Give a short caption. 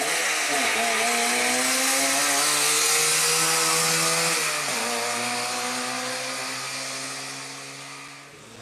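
Trabant P60 rally car's two-stroke two-cylinder engine revving hard under acceleration.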